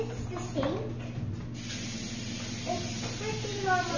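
Bathroom washbasin tap turned on a little under two seconds in, then water running steadily from the mixer tap into the sink with a constant hiss.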